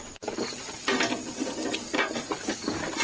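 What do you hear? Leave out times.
Wire-mesh grill grate being shifted and folded by hand over a chicken on a charcoal stove, scraping and rattling against the stove's rim in a series of irregular strokes.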